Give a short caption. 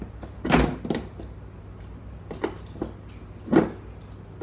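Metal rotisserie skewers clacking and knocking against the inside of an air fryer oven while a skewered pork loin is fitted into place: scattered clicks, knocks and a few louder clatters.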